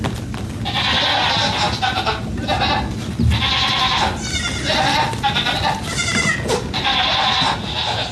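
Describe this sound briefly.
A group of young goat kids bleating: many short calls one after another, some overlapping, with a few longer wavering ones.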